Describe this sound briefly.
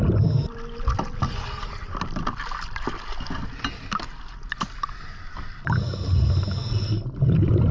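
Scuba regulator breathing underwater.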